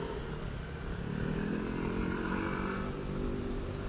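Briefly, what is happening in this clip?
City street traffic: vehicles driving past with a steady rumble of engines and tyres.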